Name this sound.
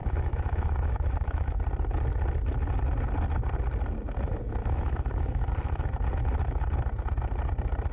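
motorcycle engine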